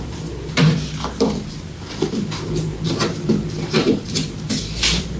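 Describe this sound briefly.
Paper and card being handled on a table: rustling, creasing and light taps as a pop-up card is pressed, opened and folded.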